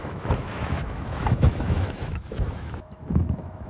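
Rustling and irregular knocks from a camera being handled against fabric and stubble close to the microphone, loudest right at the start.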